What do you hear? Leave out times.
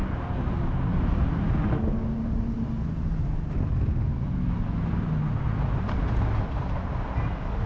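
Steady low rumble of wind buffeting the microphone, mixed with street traffic noise, while riding an FLJ K6 electric scooter through city streets.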